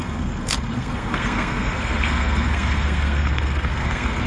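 Heavy rain pouring down, a steady hiss over a low rumble, with one sharp tick under a second in.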